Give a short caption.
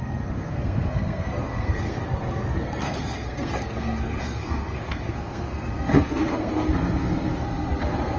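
Pendpac automated side-loader garbage truck working a trash cart: the engine runs and revs while the hydraulic arm lifts and tips the cart into the hopper.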